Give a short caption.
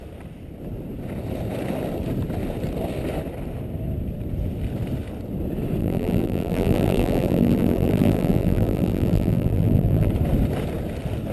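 Wind buffeting the microphone of a skier's action camera during a fast downhill run, a low rushing noise that swells and eases with speed.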